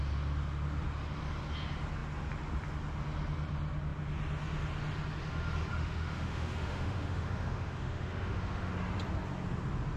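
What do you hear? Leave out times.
A 26-ton Volvo recovery truck's diesel engine pulling under load while towing, heard from inside the cab over steady road noise.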